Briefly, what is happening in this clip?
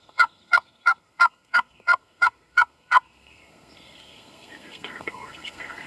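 Wild turkey gobbler calling in the open, with small birds chirping behind.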